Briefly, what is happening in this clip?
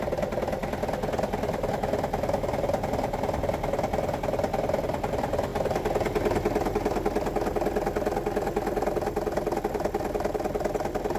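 2009 Toyota Prius 1.5 hybrid's four-cylinder petrol engine running with a heavy, fast rattle from the engine bay.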